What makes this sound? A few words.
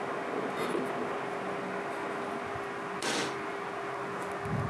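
RC truck hood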